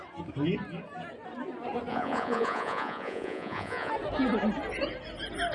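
Several people talking at once in overlapping chatter. A low steady hum comes in about three and a half seconds in.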